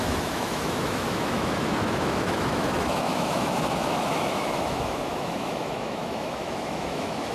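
Steady rush of ocean surf, with wind on the microphone, easing slightly near the end.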